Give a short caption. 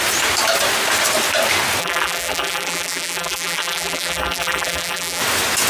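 Plastic bags and paper food wrappings crinkling and rustling in short, irregular crackles as hands pick at grilled food, over a steady hiss.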